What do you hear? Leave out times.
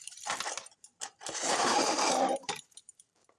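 Metal wristwatches with link bracelets and bangles jangling and clinking as they are rummaged through and shaken in the hand, in about six separate bursts with near silence between them.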